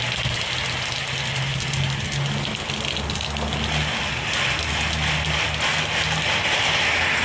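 Steady, rain-like hiss of water running through and out of an Eccotemp L5 propane tankless water heater and splashing onto concrete, the heater's burner lit, with a low steady hum underneath.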